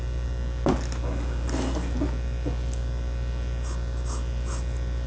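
Graphite pencil making short, faint strokes on drawing paper over a steady low mains hum, with one sharp knock about a second in.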